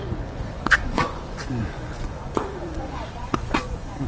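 Tennis balls struck on a hard court during a rally: five sharp racket hits and ball bounces, the loudest about a second in and another strong one near the end.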